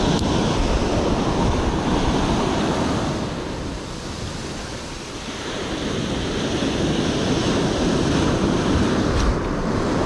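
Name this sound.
surf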